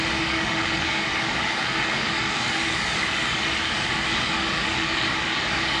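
Boeing 747 freighter's four turbofan engines running at taxi power: a steady, loud jet rumble and whine holding one constant pitch.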